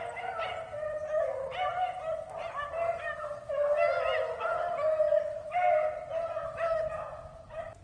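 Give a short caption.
A pack of beagles baying together, many overlapping voices, as the hounds run a rabbit's scent trail.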